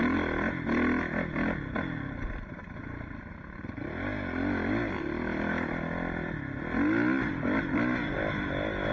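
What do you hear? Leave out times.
Suzuki RM-Z450 four-stroke single-cylinder motocross engine being ridden hard, revving up and down over and over as the throttle is opened and shut.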